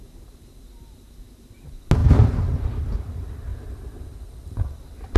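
Aerial firework shells bursting: two sharp bangs about three seconds apart, each followed by a rumbling echo.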